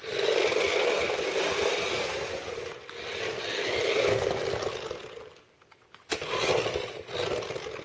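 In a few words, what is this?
RC car motor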